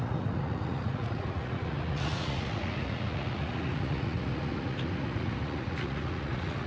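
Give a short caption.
Diesel truck engine idling steadily.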